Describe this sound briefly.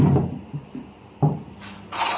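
A wooden shoe-cabinet drawer being slid into its runners and pushed shut, with irregular scraping, knocks and clicks of wood on wood.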